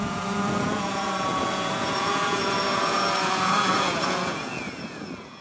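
DJI Phantom 2 Vision+ quadcopter's motors and propellers whining steadily as it descends to land. About three and a half seconds in, the motors spin down with falling whines.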